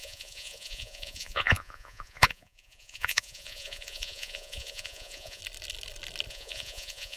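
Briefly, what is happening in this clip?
Underwater ambience: a steady, muffled wash of water with a low rumble.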